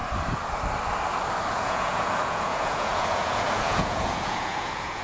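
A vehicle passing on the wet road, its tyre hiss swelling through the middle and fading away near the end.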